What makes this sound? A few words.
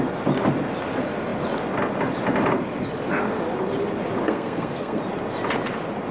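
truck cap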